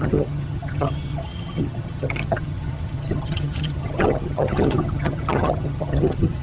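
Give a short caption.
Small waves slapping and knocking against the aluminum hull of a fishing boat, in short irregular splashes, over a steady low hum.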